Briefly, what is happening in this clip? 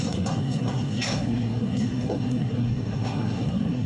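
Metal fork clicking and scraping against a plastic food container as food is moved about in it.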